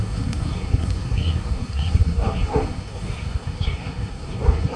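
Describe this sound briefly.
Outdoor ambience: a steady low rumble, typical of wind on the microphone, with faint scattered short chirps and soft handling noises from hands adjusting the camcorder. No siren is sounding.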